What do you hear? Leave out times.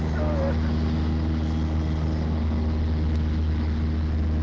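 Cessna 172's piston engine and propeller droning steadily in level, continuous flight, a loud low hum with an even stack of engine tones.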